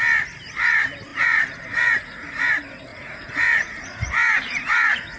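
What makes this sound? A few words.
crow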